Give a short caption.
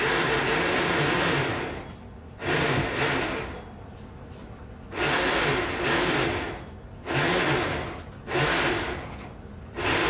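VEVOR electric hoist motor winching up a 30 hp Suzuki outboard.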